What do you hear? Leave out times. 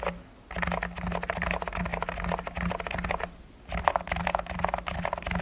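Typing on a NIZ x87 tenkeyless keyboard with electro-capacitive, Topre-clone switches: rapid, dense keystrokes.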